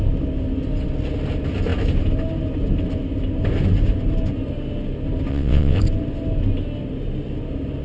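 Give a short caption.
Volvo 140BL tracked excavator heard from inside its cab: the diesel engine runs steadily under load while the hydraulics work the arm. The bucket digs through the wreckage of a wooden barn, with sharp cracks and knocks of breaking timber.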